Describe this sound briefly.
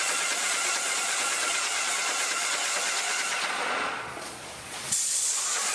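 Airless paint sprayer spraying wall paint: a steady hiss from the gun's tip over a steady mechanical hum.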